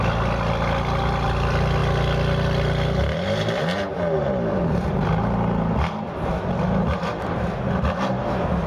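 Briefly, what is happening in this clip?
BMW M4 (F82) with an Eisenmann aftermarket exhaust, its twin-turbo straight-six running loudly through the quad tailpipes.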